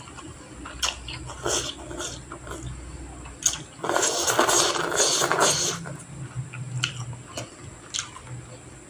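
A person eating instant noodles in soup: short wet chewing and mouth clicks, with one longer slurp of about two seconds near the middle as the noodles are sucked in.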